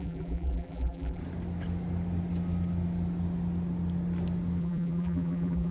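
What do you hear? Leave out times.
Scania R450's 13-litre inline-six diesel idling steadily at an even pitch.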